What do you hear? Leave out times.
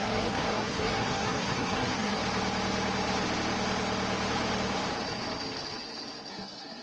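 An old tractor's diesel engine starting at once and running steadily.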